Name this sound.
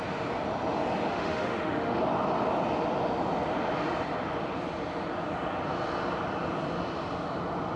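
jet engine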